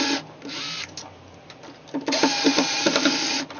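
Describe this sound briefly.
Bosch cordless screwdriver backing out the screws that hold an LED display module.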